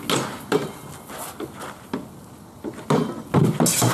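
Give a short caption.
Sword-and-shield sparring with Viking-age round shields.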